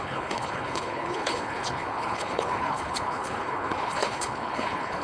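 Tennis ball struck by rackets twice, about three seconds apart, each a sharp pop with a short ring. Fainter taps fall between, such as the ball bouncing on the court.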